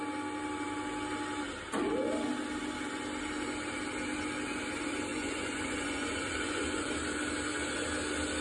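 Schaublin 102 lathe running, its spindle turning under the belt drive with a steady mechanical hum. A sharp click about one and a half seconds in is followed by a brief rising whine before the run settles again. Another click comes near the end.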